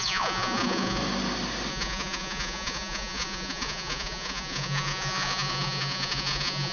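Motorised moving-head stage light running, a steady whir and hum from its motors and fan. Twice, just after the start and again near the end, a fast falling whine sweeps down from high to low as the head moves.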